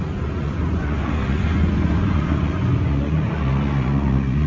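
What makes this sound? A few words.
vehicle engine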